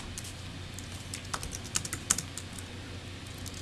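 A few faint computer keyboard keystrokes, irregularly spaced, mostly in the first half, over quiet room tone.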